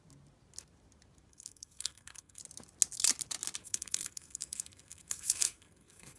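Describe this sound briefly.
Plastic packaging crinkling and tearing in handled bursts as cosmetic items are unwrapped, with a few sharp clicks of items being set down.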